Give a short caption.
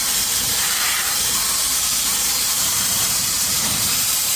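Sandblaster blasting grit against a rusty truck frame: a loud, steady hiss of compressed air and sand, knocking loose rust off down to bare metal.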